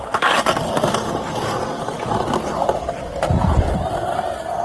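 Skateboard wheels rolling over a smooth concrete bowl, a steady rumble broken by a few sharp clacks about half a second in and a low thud about three and a half seconds in.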